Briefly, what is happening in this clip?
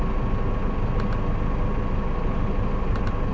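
Massey Ferguson 5S.145 tractor's four-cylinder diesel engine running steadily, heard from inside the cab, with a steady high whine over the engine note and a few faint clicks.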